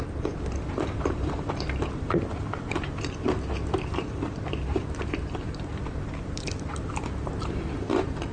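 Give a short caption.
Close-up chewing and crunching of a KFC Double Down's crispy fried chicken fillets, with irregular crisp crunches throughout.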